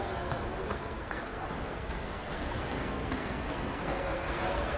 Lancaster Gate, Londres, Royaume-Uni - Craven Terrace
Ambiance in the morning, Craven Terrace, Zoom H6